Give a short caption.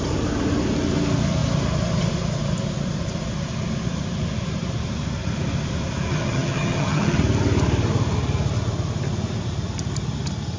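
Motor vehicles passing on a nearby road.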